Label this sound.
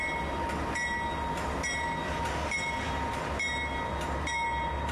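diesel locomotive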